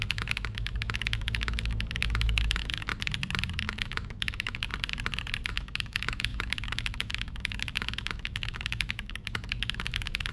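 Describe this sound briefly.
Continuous fast typing on an F1-8X tenkeyless mechanical keyboard with an FR4 plate, Zaku switches lubed with 205g0 and 105g0, GMK Modo 2 keycaps, and tape and PE foam mods: a dense stream of keystroke clacks.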